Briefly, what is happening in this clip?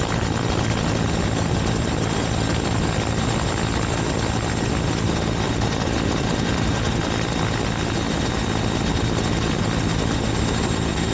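Helicopter in flight, its rotor and engine running steadily, heard up close from a camera mounted on the outside of the airframe. A low hum and a thin high whine hold steady over the noise.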